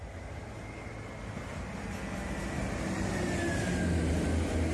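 Yellow on-track rail engineering machine approaching and passing close by. Its engine drone grows steadily louder, and a thin high whine drops in pitch as the machine goes past.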